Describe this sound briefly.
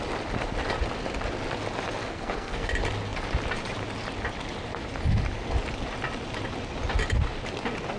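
Steady noise of riding along a rough road.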